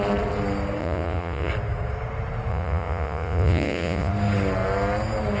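Electric 450-size flybarless RC helicopter (Next D Rave 450 FBL) in flight: a steady motor-and-rotor whine whose pitch slowly rises and falls as it manoeuvres, swelling louder about three and a half seconds in.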